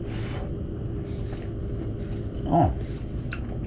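A man eating a hot mouthful of fish and ravioli: a breath out just after the start, then small wet mouth clicks of chewing, and a falling 'oh' exclamation about three quarters of the way in, over a steady background hum.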